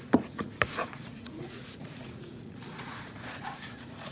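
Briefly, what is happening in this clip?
Needle-nose pliers pressing into and bending a painted cardboard box: scattered scrapes, crunches and small clicks.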